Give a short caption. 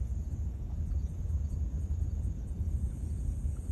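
Steady chorus of crickets and other insects over a low rumble.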